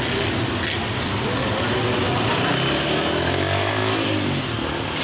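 Night street traffic: a steady hum of traffic, with a car passing whose engine note grows louder and bends in pitch midway through, then fades.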